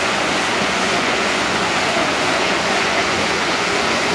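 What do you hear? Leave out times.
Artificial waterfall pouring off rockwork into a pool: a steady, unbroken rush of water.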